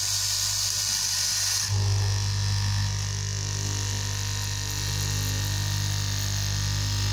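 Eastman straight-knife cloth cutting machine running, its electric motor giving a steady hum with a hiss as the vertical blade cuts through a tall stack of fabric. The tone shifts briefly near the start, the hum dropping and the hiss brightening for about two seconds.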